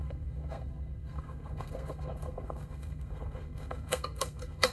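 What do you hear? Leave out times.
A thin knife working into the glued seam between a cheap violin's top plate and ribs near the neck: faint scraping with scattered small clicks.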